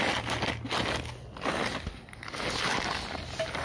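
Plastic tarp crinkling and rustling as a motorcycle wheel is shifted about on it, with small knocks and scrapes of metal.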